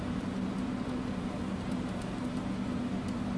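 Steady low electrical hum with a faint even hiss, the background noise of the microphone and room, with a few faint light ticks scattered through.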